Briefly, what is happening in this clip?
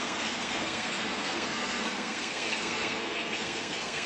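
Steady noise of factory machinery running, a continuous rumble with a faint hum underneath.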